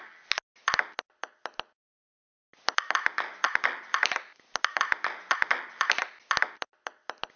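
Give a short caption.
Ping pong balls clicking on a table in quick, rhythmic runs, edited into a percussion pattern.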